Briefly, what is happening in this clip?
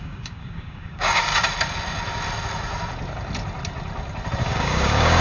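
TVS motorcycle's single-cylinder engine running at low revs.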